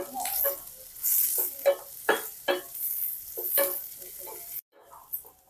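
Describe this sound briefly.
Sliced onions sizzling in hot oil in a stainless steel pot, with a wooden spatula scraping across the pan in short repeated stirring strokes as they fry toward brown.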